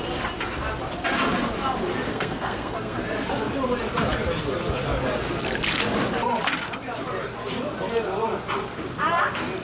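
Water sloshing in a large pot of steaming noodle water as a mesh strainer is worked through it, with a few brief splashes.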